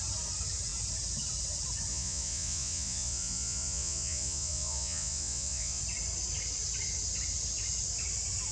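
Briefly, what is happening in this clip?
Steady high-pitched drone of insects, unbroken, over a low steady rumble.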